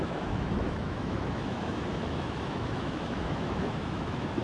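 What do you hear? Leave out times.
Ocean surf washing in over a flat sandy beach: a steady rush of breaking waves, with some wind on the microphone.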